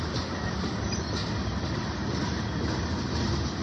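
Freight train cars, covered hoppers and boxcars, rolling past. A steady rumble of steel wheels on rail, with irregular clacks from the wheels.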